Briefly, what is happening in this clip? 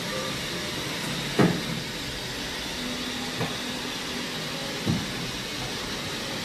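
Doosan Mynx 5400/50 vertical machining center running with a steady mechanical hum as its table and head traverse the axes, with a faint tone that comes and goes.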